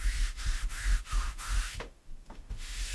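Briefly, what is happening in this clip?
A hand-held roller rubbed back and forth across a tabletop in quick repeated strokes, in three runs with short pauses between them.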